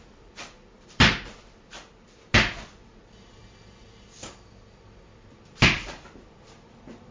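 A small lawn tractor tire bounced on a concrete floor: five sharp thuds, the first three about a second and a half apart, then after a pause two more. In the pause a short hiss of air.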